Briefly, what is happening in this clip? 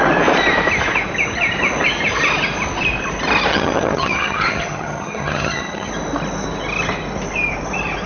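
A flock of mealy parrots (mealy amazons) squabbling continuously, with a dense run of harsh short calls and rapid chattering notes, some of them loud.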